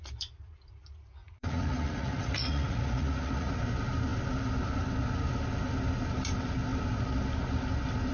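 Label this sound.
boiling pot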